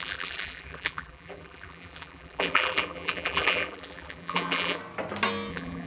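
Metal clinks and scrapes, with foil crinkling, as a foil-wrapped pork butt is set down on the grate inside a steel Pit Barrel Cooker between its hanging rods. Near the end comes a short, pitched metal scrape as the barrel's lid is picked up.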